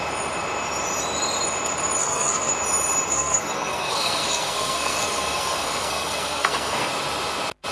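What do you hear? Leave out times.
Passenger train's coaches rolling slowly along the platform and coming to a stop.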